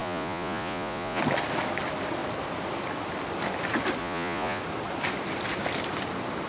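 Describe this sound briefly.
A hooked fish splashing in the water as it is scooped into a landing net.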